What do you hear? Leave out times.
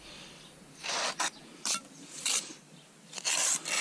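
Small steel pointing trowel scraping lime mortar off a larger trowel and pressing it into brick joints.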